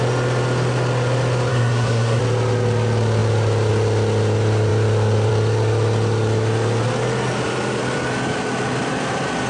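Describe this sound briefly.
Mega mud truck's engine running hard at steady high revs while it ploughs through deep mud.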